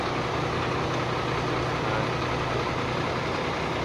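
Howo dump truck's diesel engine running steadily with the throttle held up, driving the hydraulic pump as the tipper body is raised.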